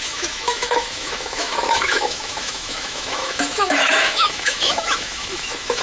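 Steel dishes and pots clinking and scraping against each other as they are washed by hand, in scattered separate knocks, with a longer rushing scrape about three and a half seconds in.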